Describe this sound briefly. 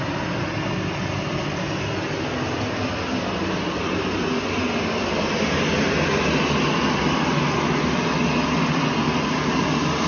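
Steady rushing roar of a commercial kitchen's gas range with high flames under the pans.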